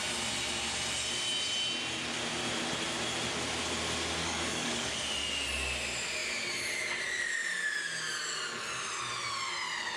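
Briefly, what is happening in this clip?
Skilsaw portable table saw running as a wooden board is ripped lengthwise, with a steady loud whine of motor and blade cutting wood.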